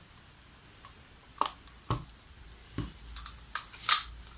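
Light clicks and taps from handling small plastic paint cups and wooden stir sticks at a table: about six short knocks spread over a few seconds, the loudest about three and a half seconds in.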